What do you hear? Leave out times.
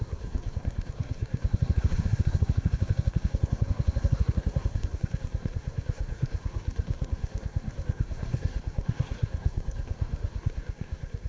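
Royal Enfield Classic 350's single-cylinder engine running at low speed with a steady, even beat.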